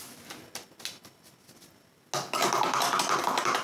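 A few faint brush dabs on paper, then about two seconds in a loud, dense crackling rustle of paper being handled as a hand presses and shifts the sheet.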